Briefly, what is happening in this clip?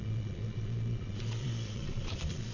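Volvo L60H wheel loader's diesel engine running under load, heard from the cab.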